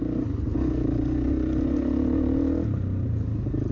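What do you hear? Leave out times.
Dirt bike engine running at a fairly steady pace along a rough trail.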